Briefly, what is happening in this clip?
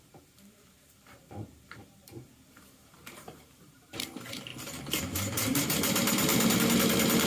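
Sewing machine stitching.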